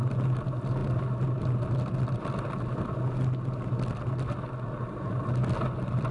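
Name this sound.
vehicle engine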